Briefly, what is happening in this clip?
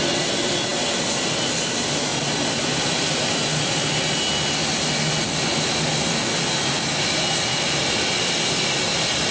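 Rear-mounted Pratt & Whitney JT8D turbofans of a McDonnell Douglas DC-9-family jet running at taxi power: a loud, steady whine over a jet rush.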